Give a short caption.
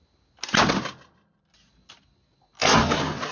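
Metal clicks, clacks and rattles of a Maxim 1910 machine gun being loaded.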